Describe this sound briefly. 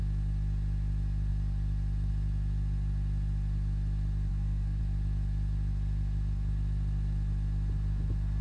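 Honda K20Z3 four-cylinder engine idling, heard at the tailpipe of a Yonaka 2.5-inch catback exhaust: a steady, even idle note.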